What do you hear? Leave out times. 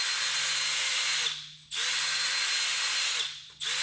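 Cordless power tool grinding rust off the face of a Toyota Tacoma's front wheel hub, with a steady high whine. It runs in bursts.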